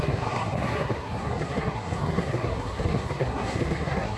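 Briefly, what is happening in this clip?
WAP-4 electric locomotive's horn sounding long and steady with a few short breaks as the express approaches at about 105 km/h.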